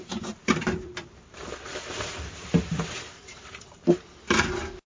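Aluminium beer cans knocking and clinking against one another and the locker's edge as they are stacked into an under-floor storage compartment, about half a dozen separate knocks with softer rustling between them. The sound cuts off abruptly near the end.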